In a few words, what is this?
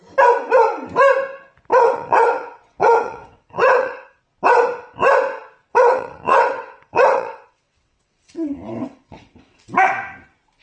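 dog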